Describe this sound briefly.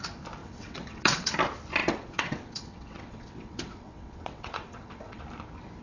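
Cat eating dry kibble from a stainless-steel bowl: irregular crunches and clinks of kibble against the metal.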